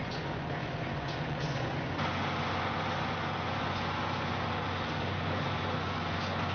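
City bus engine running while the bus drives, heard from inside near the driver's seat; its note shifts about one and a half seconds in.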